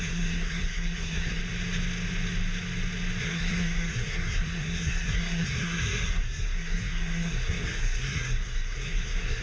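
Mazdaspeed3 driving at a steady speed, heard from inside the cabin: a steady low engine drone under the hiss of tyre and road noise.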